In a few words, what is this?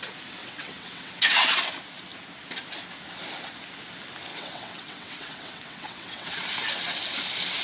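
shovel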